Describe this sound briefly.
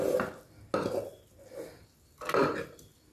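A spatula scraping and knocking against the inside of an aluminium pot as thick cooked pickle is scooped out, in irregular bursts of strokes with short pauses between.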